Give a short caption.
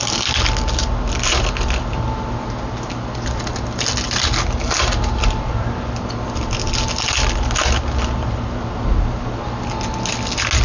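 Foil trading-card pack wrappers being torn open and crinkled by hand, in faint scattered bursts, with cards being handled between them.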